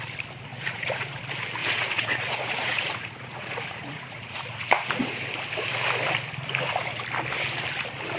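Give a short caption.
Water of a small river flowing steadily, with scattered clicks and knocks from close by.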